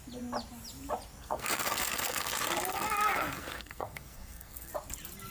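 Rooster crowing once, a loud, harsh call of about two seconds that begins about one and a half seconds in and arches in pitch toward its end. Small birds chirp faintly around it.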